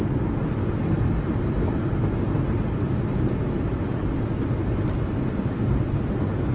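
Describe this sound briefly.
Steady road noise of a car cruising on a freeway: tyre rush with a low engine and drivetrain drone.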